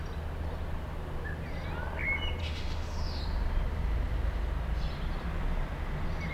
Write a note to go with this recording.
just a quiet place ? Captation : ZOOMH6